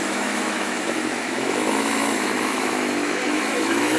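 Small motorcycle engine running and revving, its pitch wavering and climbing near the end, over a steady rushing noise.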